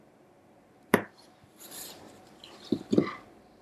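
Oracle cards being handled and laid on a wooden tabletop: a sharp tap about a second in, then the cards sliding across the wood, and two more light taps near the end.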